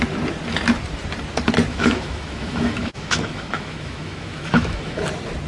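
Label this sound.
pen stand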